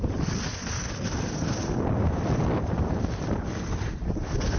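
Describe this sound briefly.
Strong wind buffeting the camera's microphone: a loud, gusting rumble and hiss that swells and dips unevenly.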